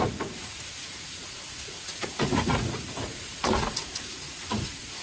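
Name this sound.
knocks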